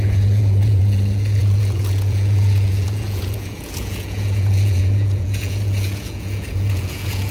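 Wind buffeting the microphone: a low rumble that swells and fades in gusts. Grocery bags are being loaded into a car trunk, with a couple of short knocks from the loading in the second half.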